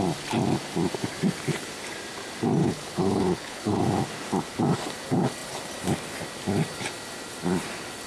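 Dogs growling in play as they tug a rag back and forth: a broken string of short growls, about a dozen, the longest about half a second.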